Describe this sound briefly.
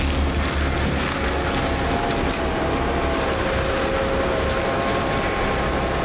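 Compact track loader with a forestry mulcher head running steadily, a held whine that wavers slightly in pitch over the low diesel rumble, with scattered cracks and snaps as the mulcher chews into brush.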